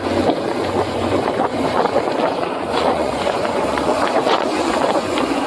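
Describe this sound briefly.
Wind buffeting the phone's microphone while travelling along a road, with many short crackles over a low steady rumble.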